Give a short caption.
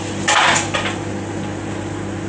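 Metal tongs clinking and scraping against a frying pan and metal trays as cooked chicken strips are lifted out.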